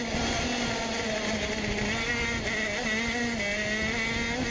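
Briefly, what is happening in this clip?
TM two-stroke racing kart engine at race pace, its pitch rising and falling as the kart accelerates out of corners and brakes into them.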